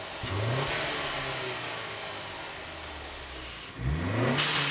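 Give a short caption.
Ford Mustang EcoBoost's turbocharged 2.3-litre inline-four, parked, revved with about five throttle blips, each rising in pitch.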